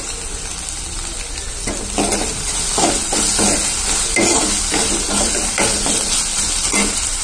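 Sliced onions frying and sizzling in a metal kadai while a steel ladle stirs them, scraping and clinking against the pan in a run of strokes from about one and a half seconds in.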